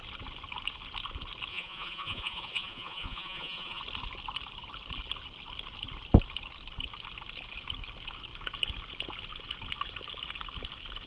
Soundscapes > Nature
020 BOTANICO FOUNTAIN HIDROPHONE 2 BIG
fountain, hydrophone, water